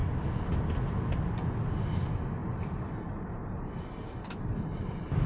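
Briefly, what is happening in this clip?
Car cabin road and engine noise while driving, picked up by the smart glasses' built-in microphones: a steady low rumble.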